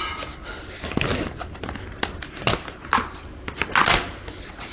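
Plastic wrapping crinkling and crackling as a costume mask still in its plastic wrap is picked up and handled. Faint rustling gives way to a few sharp crackles, the loudest pair about three and a half seconds in.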